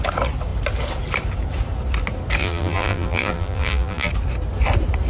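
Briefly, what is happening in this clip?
Screwdriver shafts clicking and tapping against the plastic housing of a semi-automatic nylon-cord trimmer head as it is pried apart: irregular sharp clicks and knocks.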